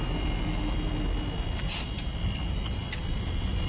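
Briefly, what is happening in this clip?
Mercedes truck's diesel engine running steadily, driving the AC compressor while refrigerant is charged, with a faint steady high whine above the rumble and a few light clicks.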